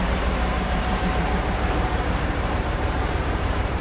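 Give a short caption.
The 14D40 two-stroke V12 diesel of a 2M62 locomotive running steadily.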